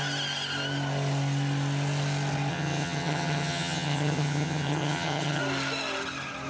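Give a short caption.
Holden VN Commodore doing a burnout: the engine is held at steady high revs while the spinning rear tyres squeal.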